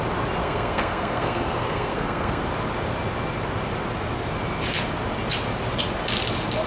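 Steady outdoor background rumble, like traffic or wind on the microphone, with several short, sharp hissing bursts between about four and a half and six and a half seconds in.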